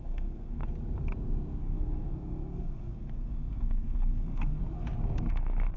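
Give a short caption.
Ford Focus ST engine heard from inside the cabin on a fast lap, its note rising and falling as it is driven hard through the gears, over a steady rumble of road and tyre noise.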